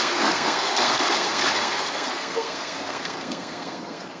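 Water splashing and churning as crocodiles thrash in a pool, with several sharp splashes in the first second and a half, then dying down.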